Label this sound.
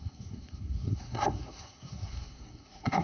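knocking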